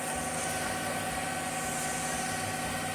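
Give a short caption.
Concrete mixer truck's diesel engine running steadily, with a low, regular pulse underneath.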